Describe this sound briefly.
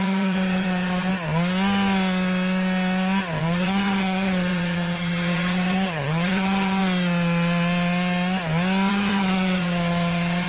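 Stihl MS 382 two-stroke chainsaw with a 25-inch bar ripping lengthwise through a red meranti log at full throttle.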